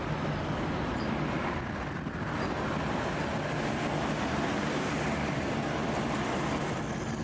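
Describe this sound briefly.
V/Line VLocity diesel multiple unit running past close by, with a steady drone from its underfloor diesel engines over the noise of its wheels on the rails.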